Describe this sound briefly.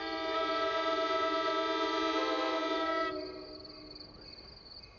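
NJ Transit commuter train's multi-tone horn sounding on its approach.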